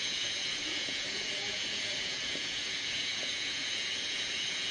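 Steady hiss from an earthen clay pot of ginger steaming on the heat, with a few faint short pitched sounds in the background.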